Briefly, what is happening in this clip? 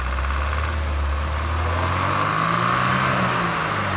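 Mahindra Thar's diesel engine pulling hard through deep snow past the camera while on a tow strap.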